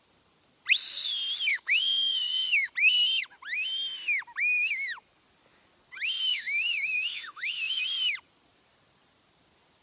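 A person whistling loudly with the mouth, high and shrill. There are five notes, each rising then falling, then a short pause and three more.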